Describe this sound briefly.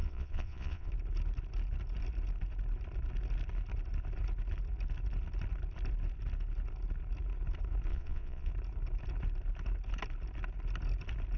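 AC Mayan electric off-road mobility scooter riding over a rough gravel track, picked up by a camera mounted on the scooter: a steady low rumble with scattered knocks and rattles over the bumps.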